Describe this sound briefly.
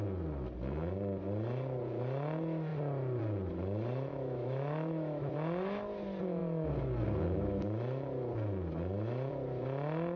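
A 2018 Toyota Avanza's four-cylinder engine running through an aftermarket catback exhaust with dual exits.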